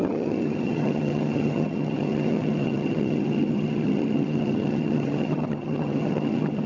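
Kawasaki KLX250S's single-cylinder four-stroke engine running at a steady cruise with wind noise on a helmet-mounted microphone. A steady high whine runs over the top.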